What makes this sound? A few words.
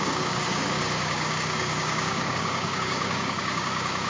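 tractor engine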